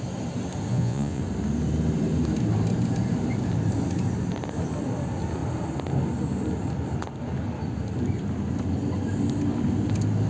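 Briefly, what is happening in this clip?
Road traffic heard from a moving car.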